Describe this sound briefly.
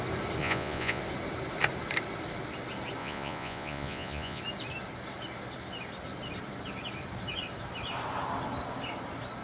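S.M.C. Laguna KB36 ceiling fan running with a steady hum.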